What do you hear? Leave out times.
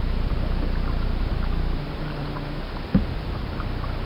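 Kayak drifting on a lake: faint water lapping and trickling against the hull over a steady low rumble.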